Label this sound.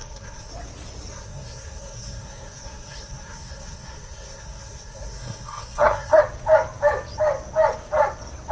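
animal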